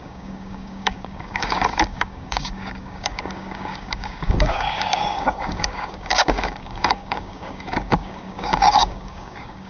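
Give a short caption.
Handling noise of a wearable camera being jostled.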